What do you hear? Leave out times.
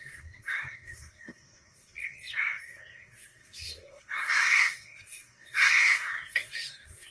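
Crows cawing repeatedly.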